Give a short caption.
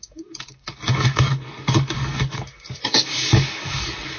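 Small objects being handled on a table: irregular sharp clicks and taps with some rustling and scratching.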